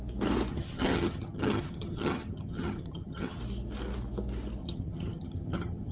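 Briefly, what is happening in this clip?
Dry chocolate cereal puffs, Little Debbie Swiss Roll cereal eaten without milk, crunching as they are chewed.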